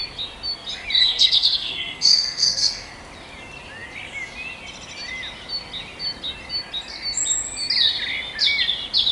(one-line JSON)
{"title": "Egenolfstraße, Limburg an der Lahn, Deutschland - Vogelstimmen am Morgen", "date": "2022-05-13 05:30:00", "description": "Frühmorgendliches Vogelstimmenkonzert in der Egenolfstraße in Limburg an der Lahn", "latitude": "50.38", "longitude": "8.07", "altitude": "150", "timezone": "Europe/Berlin"}